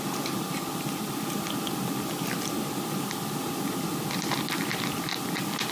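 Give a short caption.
Two cats eating from a stainless steel bowl: faint chewing.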